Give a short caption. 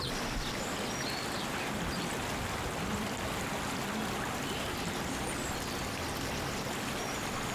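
Steady outdoor background noise, an even hiss, with a few faint high chirps.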